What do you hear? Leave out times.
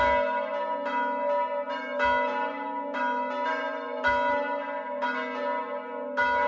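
A set of four hand-rung church bells, the largest an A bell cast by De Poli in 1921 and the other three cast by Paolo Capanni in 1951, ringing in a continuous pattern.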